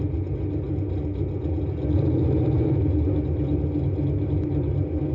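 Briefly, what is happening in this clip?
Drag race car's engine running throughout, heard from the hood.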